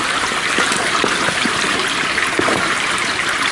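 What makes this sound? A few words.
stream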